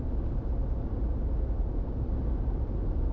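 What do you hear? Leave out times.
Steady rumbling road and running noise of a vehicle on the move, even throughout with no revving.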